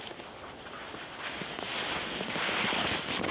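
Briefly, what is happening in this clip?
Footsteps through dry beech leaf litter, with twigs snapping underfoot in a series of sharp cracks.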